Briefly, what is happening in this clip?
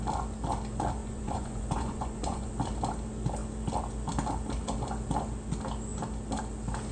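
Silex glass stovetop coffee percolator perking: water surging up the pump tube and spurting into the top, a rapid, uneven run of gurgling pops and knocks.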